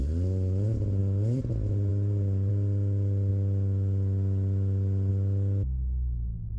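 Ford FG Falcon's freshly built, not yet tuned engine, heard at the exhaust from behind the car: revved in two quick blips, then held steady at high revs for about four seconds, then dropping abruptly to a low idle rumble.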